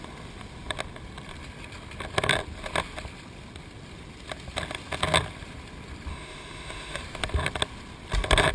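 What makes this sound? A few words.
water splashing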